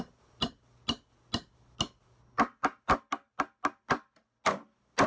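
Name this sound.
bucket drum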